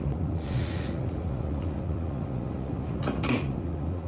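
Handling noises at a workbench: a brief scrape just under a second in as a plastic timer relay is moved, then one sharp click about three and a half seconds in as pliers and wire are picked up, over a steady low hum.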